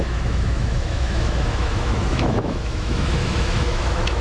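Strong wind buffeting the microphone on the open deck of a ferry under way at sea, a loud steady rumble over the rush of the sea.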